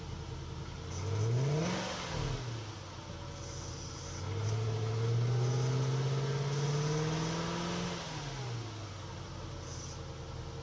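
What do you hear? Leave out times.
Infiniti V8 cold start: a brief crank.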